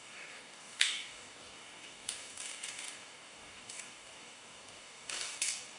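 Metal garlic press clicking and clacking as garlic cloves are squeezed through it, a handful of sharp metallic clicks spread over several seconds.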